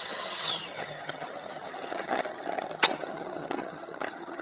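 FMS F-16 RC jet's 80mm electric ducted fan whining, then dropping in pitch just under a second in. Its small landing-gear wheels rumble over paved runway throughout, with one sharp click about three seconds in.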